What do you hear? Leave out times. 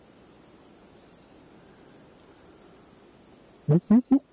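Two sets of short, loud grunting calls, a man imitating howler monkeys.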